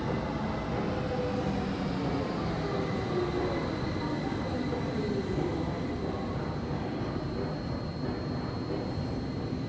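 Siemens VAL 208 NG2 rubber-tyred automatic metro train running through the station behind the platform screen doors, a steady rumble of tyres and running gear with a thin high whine over it.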